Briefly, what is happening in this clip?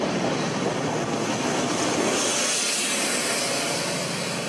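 Express passenger train running through the station at speed.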